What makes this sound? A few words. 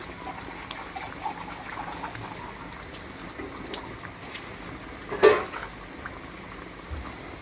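frying oil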